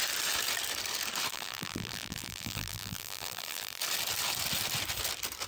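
Clear plastic bag crinkling and rustling as it is handled and opened, with a few dull bumps about two to three seconds in.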